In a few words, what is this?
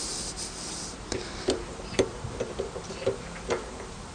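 bicycle cassette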